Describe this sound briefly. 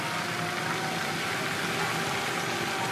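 Steady splashing hiss of a pond fountain.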